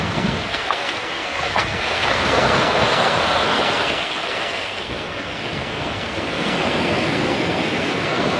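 Small sea waves breaking over rocks and washing up a sand beach, a steady wash of surf that swells and eases. Two short knocks stand out about a half and one and a half seconds in.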